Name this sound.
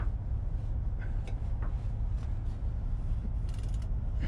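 wrench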